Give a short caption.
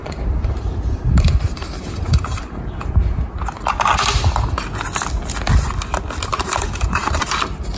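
Plastic handling noise: rustling and several sharp clicks as the battery compartment cover on an inflatable pool's built-in pump is opened and handled.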